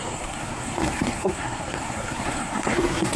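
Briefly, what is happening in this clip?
Water movement: irregular sloshing swishes and scattered sharp clicks and knocks.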